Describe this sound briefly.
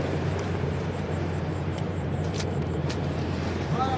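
A steady low hum and rumble under an even noise bed, with a faint, evenly repeated high chirping of night insects.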